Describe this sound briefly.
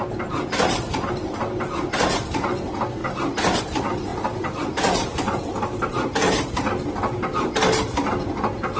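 Automatic wire cutting, stripping and crimping machine running in continuous cycle.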